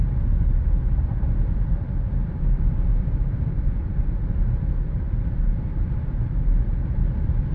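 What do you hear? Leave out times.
Jeep Wrangler driving with the windows down: steady wind rushing through the open cabin over a low rumble of road and engine noise.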